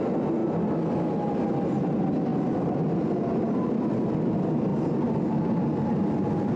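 Lisbon Metro train pulling into an underground station platform: a steady rumble of the cars rolling past, with a faint whine that slowly falls in pitch as the train slows. It cuts off abruptly near the end.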